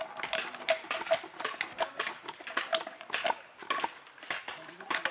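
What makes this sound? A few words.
wood carving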